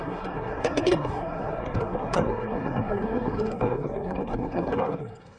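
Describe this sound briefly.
Aixam Mega Multitruck's small Kubota two-cylinder diesel running steadily, heard from inside the cab as the van rolls slowly, with a few short clicks and rattles.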